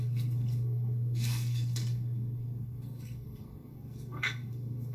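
Dry dehydrated celery pieces dropped by hand into an electric spice grinder's cup, light rustling, with one sharp click about four and a half seconds in, over a steady low hum.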